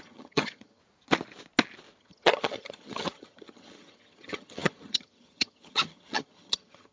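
Irregular sharp clicks and knocks of a canvas backpack's plastic buckles and straps being closed and fastened by hand.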